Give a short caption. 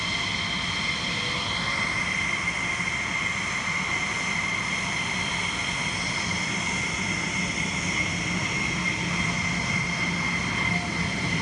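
F-16 fighter jet engines running at taxi power: a steady, high-pitched turbine whine over a low hum.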